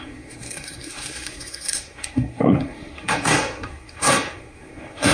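Deburring tool scraping faintly around the inner edge of a freshly cut steerer tube, then four sharp knocks about a second apart as tools and metal parts are set down on a wooden workbench.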